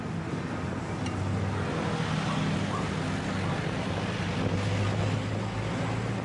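Street traffic: a steady low engine hum over a rushing, wind-like noise, a little louder from about one and a half seconds in.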